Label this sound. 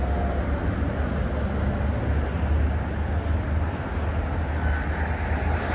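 traffic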